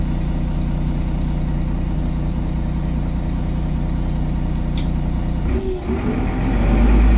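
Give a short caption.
Solaris Urbino 18 III articulated bus engine running steadily, heard from inside the passenger cabin.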